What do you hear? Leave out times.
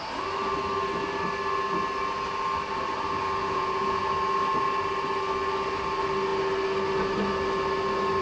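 Electric drive of a motorised ceiling bed lowering the bed.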